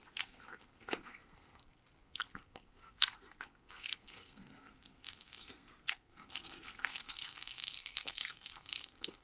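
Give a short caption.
Close-miked eating of spicy cold noodles with raw beef, crisp pear strips and dried seaweed: wet chewing full of small crunching clicks.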